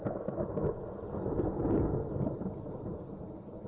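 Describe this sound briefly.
Thunder.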